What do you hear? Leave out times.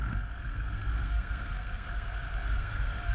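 Wind rushing and buffeting over a camera microphone carried on a paraglider harness in flight: a steady low rumble with a continuous higher hiss of airflow.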